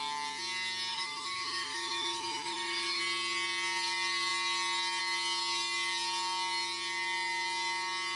An Guitar From Grassy Swamp
hi
Antarctica, Guitar